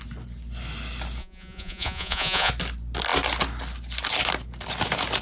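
A 1991 Fleer basketball card pack's wax-paper wrapper being torn open and crinkled in the hands. It comes as several short rustling tears in the second half.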